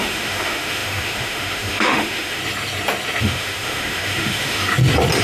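Food frying in hot oil in a pan, a steady sizzle. Clinks and clatters of pans and utensils over it: a sharp one about one and a half seconds in, and a louder cluster around four and a half seconds in.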